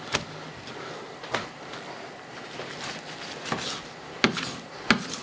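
A few sharp, scattered knocks and taps on a wooden cutting board as a piece of raw lamb is set down and cut with a kitchen knife.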